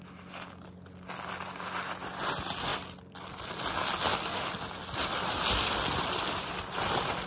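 Tissue paper rustling and crinkling as hands handle and fold it aside, starting about one and a half seconds in, with a short lull a little past the middle.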